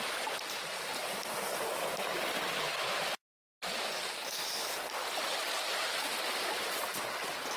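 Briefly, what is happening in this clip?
Sea surf washing over a pebble beach, a steady hiss that swells and fades.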